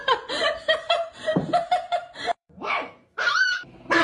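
A small dog barking in sharp, high yips, about three times in the second half.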